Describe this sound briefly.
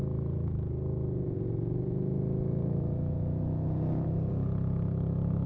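KTM 1290 Super Duke R's V-twin engine, with an Austin Racing V3 150 mm exhaust, heard from the rider's position while riding, its note rising and falling with throttle and gear changes.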